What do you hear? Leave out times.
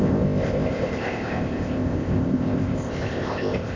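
CSX intermodal train's cars rolling past at close range: a steady loud rumble and clatter of steel wheels over the rail joints, with faint high wheel squeal at times.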